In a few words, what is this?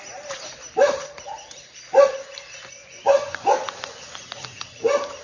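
dog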